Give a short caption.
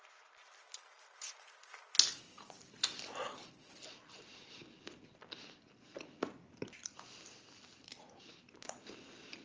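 A man chewing a mouthful of pizza close to the microphone: quiet wet mouth clicks and smacks.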